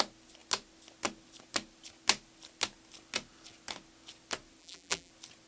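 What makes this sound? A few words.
trading cards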